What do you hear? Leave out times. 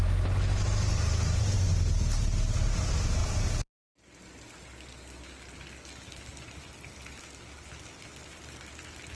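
Rain on a car's windshield over a loud low rumble from the car in the cabin.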